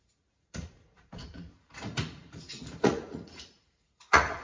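Wall-mounted metal towel bar being yanked and shaken, clanking and rattling in its wall brackets: a sharp knock, a run of clattering knocks, and a loud bang near the end.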